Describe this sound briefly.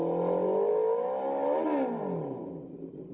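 Honda CB650F inline-four motorcycle engine through a Lextek MP4 aftermarket silencer, idling and revved on the throttle.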